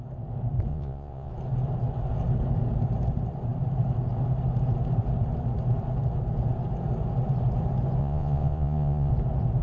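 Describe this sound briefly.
Steady wind rush over a camera microphone carried on a moving bicycle, deep and unbroken.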